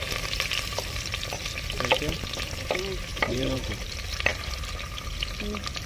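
Sliced onions sizzling and frying steadily as they drop into hot coconut oil in a stainless steel pressure cooker, with a few sharp knocks from the spoon and spatula against the board and pot.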